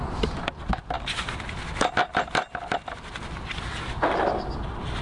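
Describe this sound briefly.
Maggots being sieved through a bait riddle to shake off maggot-cleaner powder.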